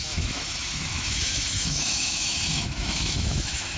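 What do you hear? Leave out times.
Small saddle-tank steam locomotive venting steam from its open cylinder drain cocks: a loud, continuous hiss.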